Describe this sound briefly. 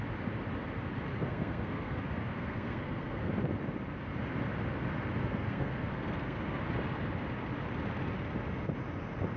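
Steady road and wind noise inside a car cruising at motorway speed.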